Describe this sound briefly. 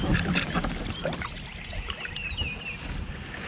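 Kayak moving slowly along a calm creek: a steady low wash of water along the hull with small clicks and knocks.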